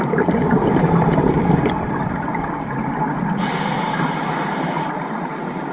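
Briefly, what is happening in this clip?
Scuba diver breathing through a regulator, heard underwater: two short hissing inhalations and three longer bubbling exhalations, over a steady muffled noise.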